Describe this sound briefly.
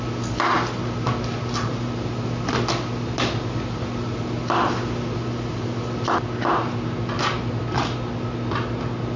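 Kitchen knife slicing through tomatoes and knocking on a cutting board, about a dozen separate knocks at irregular intervals, over a steady low hum.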